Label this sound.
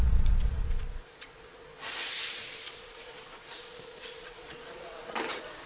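engine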